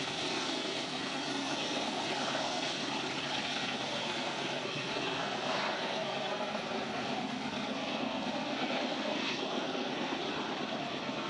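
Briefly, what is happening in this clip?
GE AC4400CW diesel-electric locomotives working under load up a steep grade: a steady, loud drone from their 16-cylinder diesel engines.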